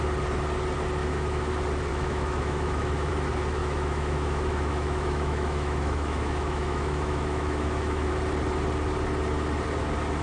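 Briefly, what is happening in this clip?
Cessna 172's piston engine and propeller droning steadily, heard from inside the cabin in flight.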